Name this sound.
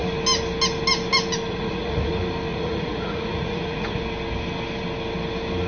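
squeaky toy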